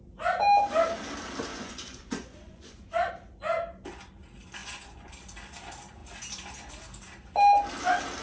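A puppy giving short, high-pitched yips in little clusters of two or three, with pauses of a few seconds between.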